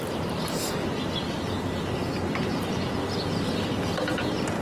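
Hand grease gun with a needle tip being worked against the snow plow's frame: a few faint clicks, then a quick cluster of three metallic clicks about four seconds in, over a quiet steady background.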